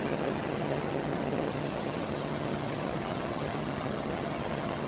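Steady surf breaking and washing up a sandy beach, with wind buffeting the microphone.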